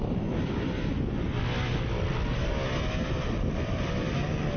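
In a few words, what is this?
RC airplane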